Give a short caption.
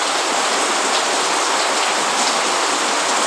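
Steady rain falling, an even hiss with individual drops ticking now and then.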